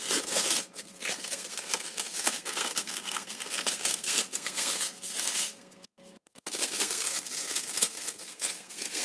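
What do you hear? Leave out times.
Masking tape and masking paper being peeled and torn off a car body.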